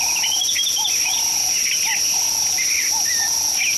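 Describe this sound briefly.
Outdoor savanna ambience: several wild birds chirping and trilling over a steady high-pitched insect drone.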